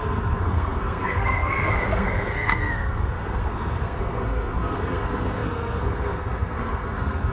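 Honey bees buzzing around an open hive frame, a steady hum, with a brief high whistle about a second in.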